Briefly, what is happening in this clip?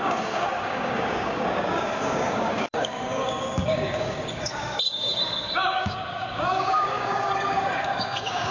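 Basketball game on a hardwood court in a large echoing gym: the ball bouncing amid players' shouting and calls.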